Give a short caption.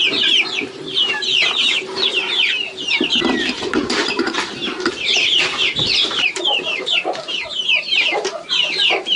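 Young chicks peeping continuously.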